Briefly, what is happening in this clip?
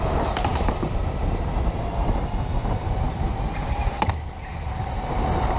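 Electric go-kart running at speed: a steady motor whine over the rumble of the chassis and tyres on the track.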